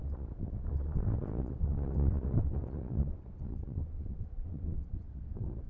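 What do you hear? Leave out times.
Wind buffeting the microphone in uneven gusts, with crackling rustle of dry grass and crop stalks.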